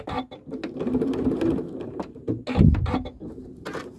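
Janome sewing machine stitching an appliqué edge, the needle running in rapid, even strokes over the motor's hum, easing off after a brief low thump a little past the middle.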